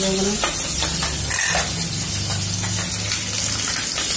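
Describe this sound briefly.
Small whole fish shallow-frying in hot oil in a pan, sizzling steadily.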